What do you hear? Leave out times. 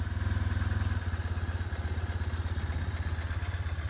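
2004 BMW R1100S Boxer Cup's flat-twin boxer engine, warmed up after a cold start, is revved in a series of throttle blips.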